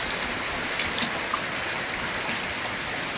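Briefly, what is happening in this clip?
Steady heavy rain falling on a wet flagstone and tiled patio, a dense patter of many small drop hits.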